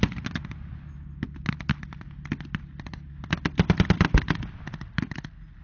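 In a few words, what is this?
machine gun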